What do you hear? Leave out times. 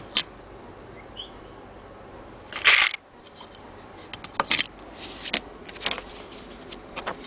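Irregular clicks, knocks and scrapes, some sharp and loud, from a gloved hand handling the metal parts of an antique Singer 99K hand-crank sewing machine. There is no steady running rhythm.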